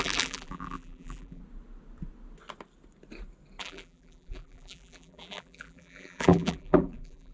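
Crispy fried chicken being bitten and chewed close up: scattered crunches, the loudest just after the start and again near the end.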